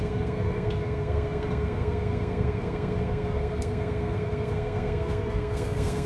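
Steady machine hum with a constant tone over a low rumble, like a running appliance or fan, with a couple of faint light ticks.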